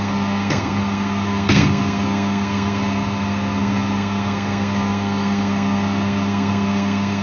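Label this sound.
mains hum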